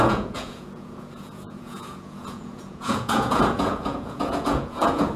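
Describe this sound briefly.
Scraping and knocking as a black arch-shaped piece is handled and pressed against a car's rear wheel arch to check the fit of the repaired arch lip. Several sharp knocks.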